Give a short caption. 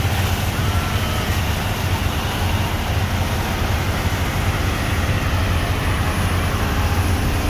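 Engine of a motorized outrigger boat (bangka) running steadily under way: a loud, low, constant drone over a wash of wind and water spray.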